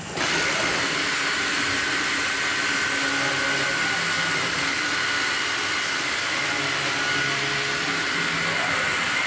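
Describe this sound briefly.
Masterwood Project 300 V2 CNC router machining a panel.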